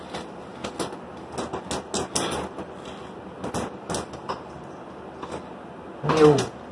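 Paper banknotes handled and counted one by one, giving a series of short, irregular crisp rustles and flicks with a few sharp clicks.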